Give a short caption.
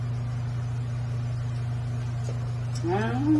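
Kitchen knife slicing a green onion on a wooden cutting board.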